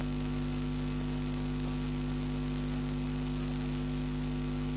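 Steady electrical mains hum, several low tones held evenly over a light hiss, in the film's soundtrack.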